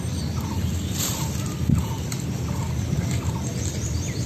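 Hands handling plastic baskets and string, with soft pattering and rustling and a single low knock about two seconds in.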